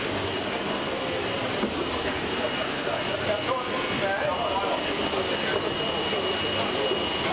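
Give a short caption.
Boatyard workshop ambience: a steady run of machinery noise with faint high steady whines, small knocks and indistinct voices.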